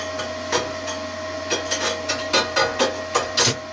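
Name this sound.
stick welder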